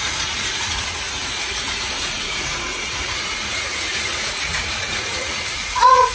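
Battery-powered toy Shinkansen trains running on plastic track: a steady whirring rattle of their small motors and gears. About five and a half seconds in, a brief voice cuts in over it.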